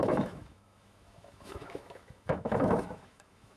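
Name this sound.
knocking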